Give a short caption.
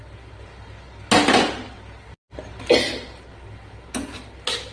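Slotted steel spoon stirring and scraping pea masala in a stainless steel pan.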